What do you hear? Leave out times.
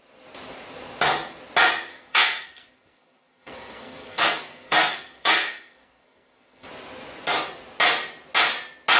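A hammer striking a transfer punch on a steel plate, sharp metal taps in small groups of two to four.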